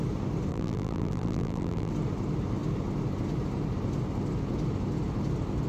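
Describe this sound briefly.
Locomotive running steadily, a continuous low hum.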